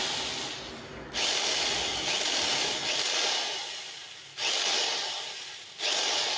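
Rotary hammer drill's motor switched on in short pulses, about seven times: each time it starts sharply, then winds down over about a second. The drill has just had new carbon brushes fitted and been freshly greased, and the grease has changed its sound only slightly.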